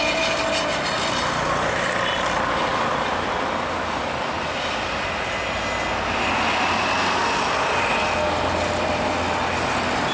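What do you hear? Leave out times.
Steady, loud rumble of a passing passenger train mixed with road traffic noise, with a brief high horn toot late on.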